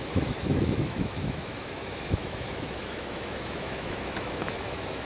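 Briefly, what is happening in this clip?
Fast, muddy river water rushing steadily over rocks.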